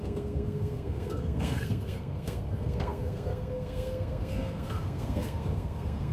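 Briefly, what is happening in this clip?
Interior of an SMRT C751B (Kawasaki/Nippon Sharyo) metro car accelerating: a steady rumble with clicks from the wheels over the rail, and motor whines rising in pitch.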